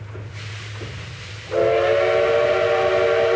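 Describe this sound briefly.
Steam locomotive whistle over a steady low rumble.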